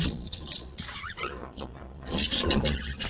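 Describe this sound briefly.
Several budgerigars chattering and chirping in a rapid, continuous twitter.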